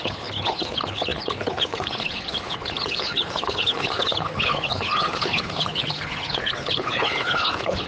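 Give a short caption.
A brood of domestic chicken chicks peeping continuously, many high short calls overlapping, with scattered light taps.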